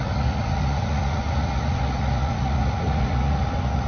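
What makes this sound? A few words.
machine hum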